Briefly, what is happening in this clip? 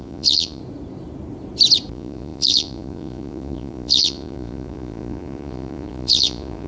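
House sparrow chirping.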